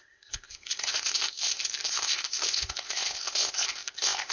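Foil wrapper of a Pokémon Chilling Reign booster pack crinkling and crackling in the hands as it is worked open, a quick irregular run of crackles.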